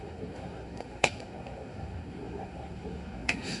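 A kitchen knife tapping a wooden cutting board while chopping: one sharp click about a second in, and a smaller click with a brief scrape near the end.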